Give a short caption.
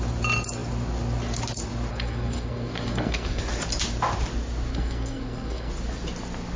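Metal tags on a dog's collar clinking and jingling as the dog moves, in several short bursts.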